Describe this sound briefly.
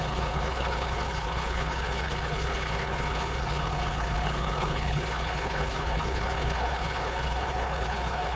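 Gas engine of a CountyLine 32-ton hydraulic log splitter running steadily while firewood rounds are split, its note shifting slightly a few times as the ram works.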